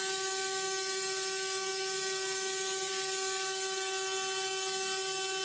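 Trinco sandblasting cabinet running, blasting the weld joint of a bandsaw blade clean: a steady hiss of air and abrasive over a steady multi-tone hum.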